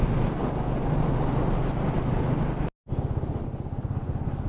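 Motorcycle engine running steadily while riding, with a haze of wind and road noise over it. The sound cuts out for an instant about three seconds in, then resumes.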